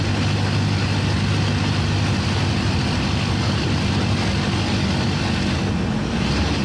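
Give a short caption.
Mercedes-Benz OM-924 LA four-cylinder inline diesel engine of an OF-1721 BlueTec 5 city bus running steadily, heard through a holed exhaust.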